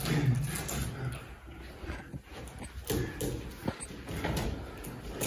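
Scattered light thuds and scuffs of two people grappling on a carpeted floor: feet shuffling and bodies bumping, with a few sharper knocks.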